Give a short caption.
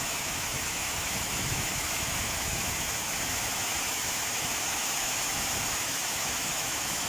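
Heavy monsoon rain pouring down steadily in a constant hiss of water on roads and roofs.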